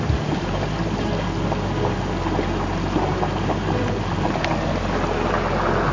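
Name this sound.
flowing water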